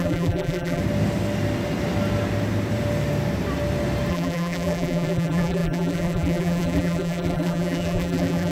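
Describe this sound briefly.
Steady background din of a large, busy hall during a gymnastics meet.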